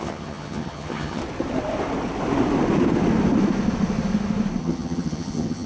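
Surf washing on a beach, with a low rumbling sound that builds from about one and a half seconds in and holds until near the end.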